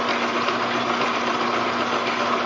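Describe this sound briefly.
Metal lathe running steadily with an even hum and a constant tone, its spindle turning a brass workpiece as a half-inch twist drill bores it out.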